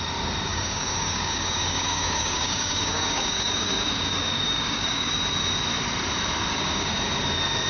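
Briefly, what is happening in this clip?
E-Sky Lama V4 coaxial electric RC helicopter flying.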